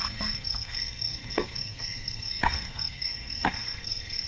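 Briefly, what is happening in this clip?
A machete chopping and splitting bamboo and firewood.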